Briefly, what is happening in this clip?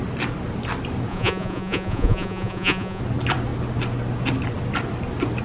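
A person chewing food close to the microphone.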